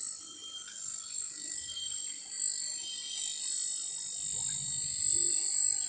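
Steady high-pitched insect chorus, a constant shrill drone, with a couple of soft low rumbles.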